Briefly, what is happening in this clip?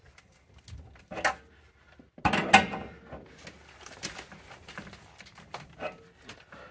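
Irregular metal clinks and knocks of a wrench working a threaded water-line fitting on top of a water heater, with a few louder clanks.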